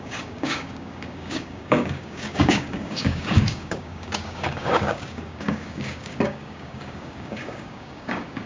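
Irregular light knocks and rustles, a cluster of louder knocks from about two to five seconds in, over a faint steady hum.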